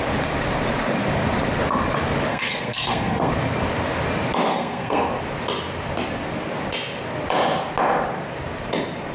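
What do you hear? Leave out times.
Butcher's cleaver chopping a goat leg, meat and bone, into pieces on a wooden chopping block.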